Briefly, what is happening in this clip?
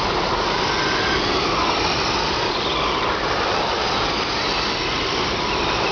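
Radio-controlled race trucks' motors whining together as the trucks lap a dirt oval, several pitches rising and falling as they accelerate down the straights and ease off into the turns.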